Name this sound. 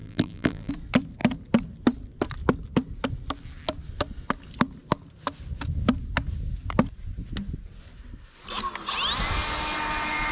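drill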